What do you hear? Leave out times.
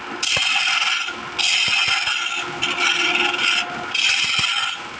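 Wood lathe turning a long spindle while a hand-held chisel cuts it, sending off shavings.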